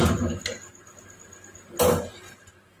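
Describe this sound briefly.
A gas stove burner being lit with a long piezo gun lighter, amid the clatter of the iron tawa on the burner: about five separate sharp clicks and clanks with short pauses between.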